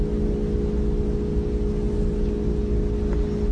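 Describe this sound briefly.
A steady hum made of several fixed low tones over a faint rumble, unchanging throughout.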